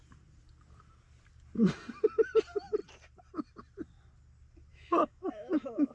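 A person's voice in quick, short pitched bursts, starting loudly about one and a half seconds in with a falling sound, then a rapid string of about six bursts a second, and another run near the end; no words are made out.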